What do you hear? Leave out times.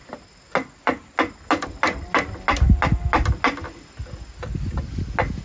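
A tool striking bamboo with sharp blows: a few scattered knocks.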